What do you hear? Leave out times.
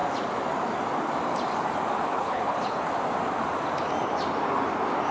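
Steady outdoor wash of distant city traffic noise, with a few faint short high ticks.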